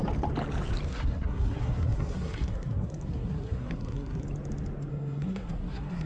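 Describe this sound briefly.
Water sloshing and splashing against a fishing kayak, with wind buffeting the microphone.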